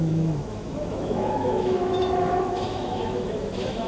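Drawn-out voices over the general hum of an indoor market: a low held vocal tone that fades out within the first second, then a higher drawn-out call in the middle, with a couple of faint clicks.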